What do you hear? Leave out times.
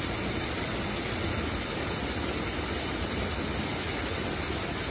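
Steady rush of a waterfall: an even, unbroken noise that holds the same level throughout.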